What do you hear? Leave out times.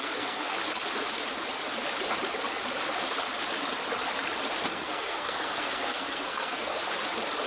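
Small forest stream running over rocks.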